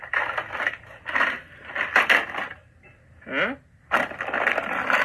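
Crinkling and rustling of a plastic cookie package being handled, in irregular noisy bursts, with a brief short vocal sound about three seconds in.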